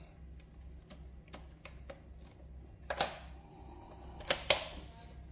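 Plugs and the switch of a power strip being handled: scattered light clicks, with two louder sharp clacks about three and four and a half seconds in.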